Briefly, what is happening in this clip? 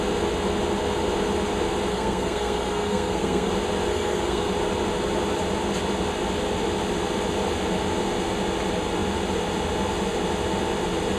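Woodshop machine motors running steadily.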